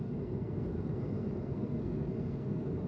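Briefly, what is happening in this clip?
Steady in-cabin drone of an Airbus A220-100 in flight: the low rumble of its Pratt & Whitney PW1500G geared turbofan engines mixed with rushing airflow along the fuselage, with a faint steady hum on top and no change in level.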